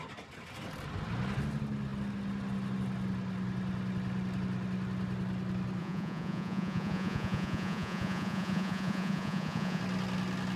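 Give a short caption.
Diesel generator engine starting up.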